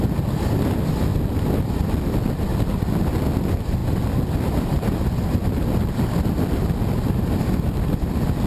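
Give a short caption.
Wind buffeting the microphone of a camera held out of a moving train's window, over the steady running noise of the train on the track.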